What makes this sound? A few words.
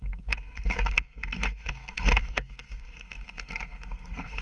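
skis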